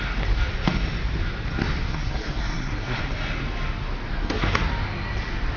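Two grapplers scuffling on foam mats: a few short thumps and slaps of bodies and hands against the mat, over a steady low rumble.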